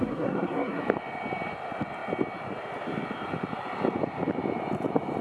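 Sukhoi Su-27 fighter's twin jet engines running at low power while the jet rolls out after landing. A rough, irregular roar with a faint steady high whine over it.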